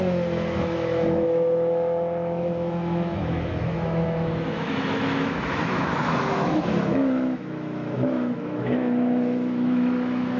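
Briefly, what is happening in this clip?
Classic rally car's engine working hard at high revs on a tarmac stage.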